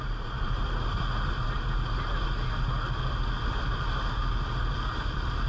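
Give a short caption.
Boat engine running steadily as the dive boat travels at speed, with water rushing and churning past the hull.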